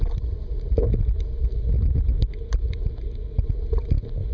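Muffled underwater noise picked up by a waterproof camera held beneath the surface: a steady low rumble with scattered sharp clicks.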